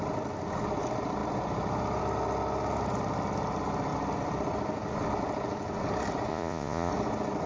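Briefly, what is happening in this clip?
Several motorcycle engines running at low speed and idling together, a steady lumpy engine din with pitches drifting up and down as throttles open and close.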